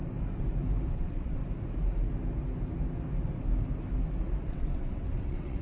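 Steady car noise from inside the cabin while driving: a low engine hum and road rumble from the tyres.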